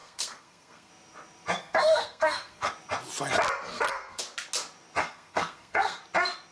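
Golden retriever barking and whining excitedly in quick bursts. There is a short pause about half a second in, then the calls come about two a second.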